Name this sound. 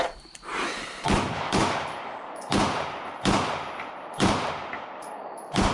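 pistol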